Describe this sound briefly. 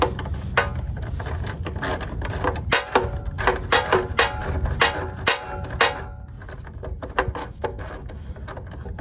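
Hand tools on metal: engine mounting bolts being threaded in and turned with a ratchet wrench.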